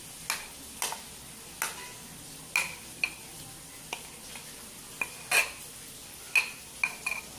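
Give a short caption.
A spoon clinking against a glass mixing bowl and a metal cake tin while thick cake batter is scraped out: about twenty irregular, sharp, short-ringing clinks.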